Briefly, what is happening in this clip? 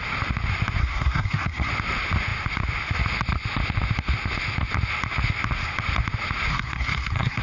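Windsurf board planing fast over chop: water rushing under the hull and quick, irregular slaps as the board hits the waves, with wind buffeting the board-mounted camera's microphone.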